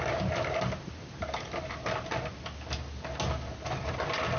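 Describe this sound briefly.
Electric drive motor and plastic gears of a New Bright radio-controlled Hummer toy truck whirring in four short bursts, with clicks and rattles between them.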